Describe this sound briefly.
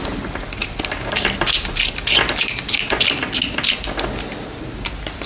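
Small screwdriver turning M2 screws into a 3D-printed plastic micro-quad frame, with irregular light clicks and scratching from the screws and the plastic parts being handled.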